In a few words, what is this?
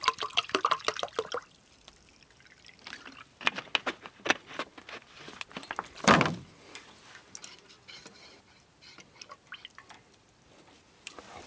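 water pouring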